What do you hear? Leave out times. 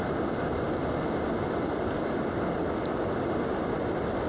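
Steady rushing noise of flowing river water and breaking surf, even and unchanging throughout.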